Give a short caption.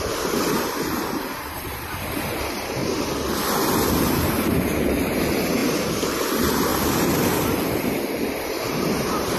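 Small sea waves breaking and washing up over a pebble beach.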